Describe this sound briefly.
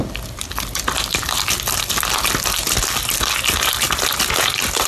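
Sticky homemade slime being stretched and kneaded in the hands.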